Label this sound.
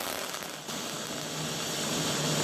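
TIG welder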